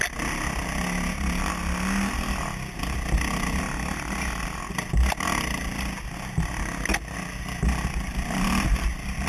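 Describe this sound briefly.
KTM enduro motorcycle engine heard from the rider's helmet.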